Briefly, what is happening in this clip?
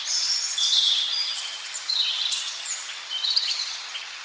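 Small songbirds chirping and calling, many short high calls scattered throughout.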